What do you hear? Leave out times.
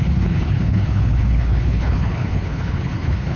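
Steady low rumble of street traffic, without voices.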